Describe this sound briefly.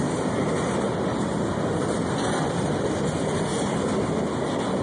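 Freight train's covered hopper cars rolling past, with the steady running noise of steel wheels on rail.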